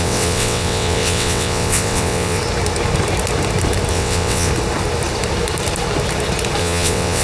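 Split-log wood fire burning in an open fire pit, crackling, with a few scattered sharp pops over a steady low hiss.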